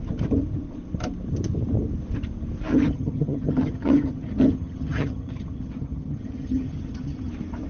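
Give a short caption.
Small waves slapping and knocking against a boat hull, with wind buffeting the microphone.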